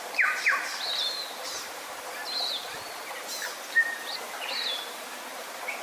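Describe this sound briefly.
Forest birdsong: a run of short chirps and whistled notes, some sliding in pitch, busiest in two spells.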